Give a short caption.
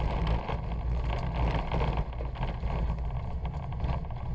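Ford Fiesta 1.2's four-cylinder engine running hard under racing load, heard from inside the cabin, with frequent knocks and rattles as the car crosses the rough dirt track.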